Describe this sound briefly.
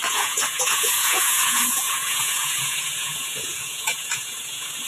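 Pieces of sheep liver sizzling in sauce in a frying pan while a wooden spoon stirs them, with repeated irregular knocks of the spoon against the pan.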